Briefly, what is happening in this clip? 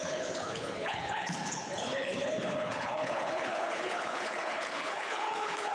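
Indoor futsal play on a wooden court: players' voices calling out and echoing around the hall.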